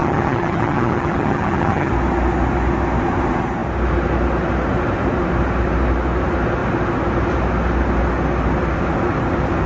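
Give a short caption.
Steady cabin noise of a Boeing 757 in cruise.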